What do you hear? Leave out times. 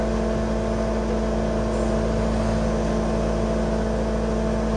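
The Kubota V3307 3.3-litre four-cylinder turbo diesel of a 2012 Bobcat S750 skid steer running at a steady speed, with a constant drone.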